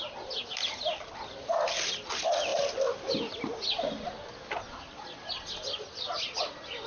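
Small birds chirping over and over, with a few sharp clicks and a short rustle of branches about one and a half seconds in.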